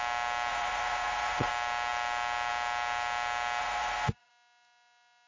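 Steady electrical mains hum with a buzzing edge and a faint tick about one and a half seconds in. It cuts off abruptly a little over four seconds in, leaving near silence.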